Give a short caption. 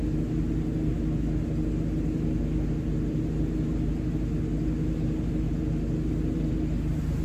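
Alexander Dennis Pointer Dart single-deck bus under way, heard from inside the passenger saloon: its diesel engine running steadily with a low rumble and the hoovering drone that enthusiasts call a thrash.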